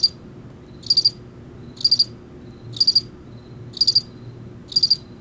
Sound effects > Animals
Zoom H1n, recorded in Colorado, Cricket recording